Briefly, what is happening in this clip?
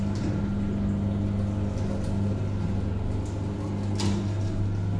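Radix electric sugarcane juice machine switched on.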